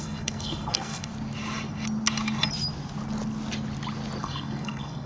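Water lapping and splashing around a small plastic fishing kayak, with scattered sharp clicks and knocks and a steady low hum underneath.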